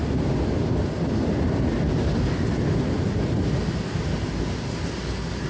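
Thunder rumbling low under steady rain, swelling about half a second in and slowly dying away toward the end.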